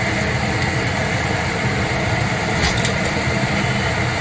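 Chicken soup at a rolling boil in an open clay pot: a steady, unbroken bubbling rumble.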